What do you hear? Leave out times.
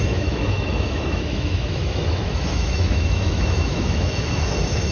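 Freight train of autorack cars rolling past: a steady rumble of steel wheels on rail.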